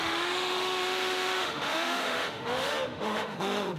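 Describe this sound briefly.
Hill-climb dirt bike engine at full throttle as it climbs a steep dirt slope.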